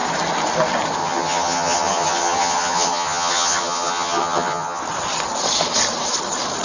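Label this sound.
barricade tape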